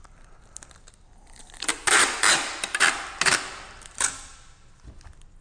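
Packing tape being pulled off the roll of a handheld tape dispenser: a run of about five quick, loud ripping pulls starting about one and a half seconds in.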